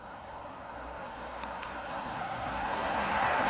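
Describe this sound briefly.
A car passing by on the road.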